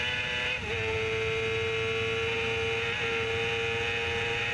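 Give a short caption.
Racing motorcycle engine at high revs, heard onboard with wind rush.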